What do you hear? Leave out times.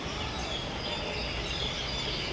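Steady outdoor background noise: a constant low rumble under a dense, high-pitched chirring.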